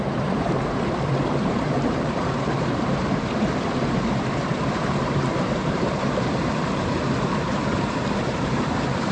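Shallow mountain stream running over rocks and stones: a steady, even rush of water.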